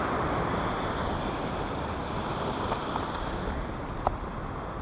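Surf washing on the beach with wind: a steady rushing noise.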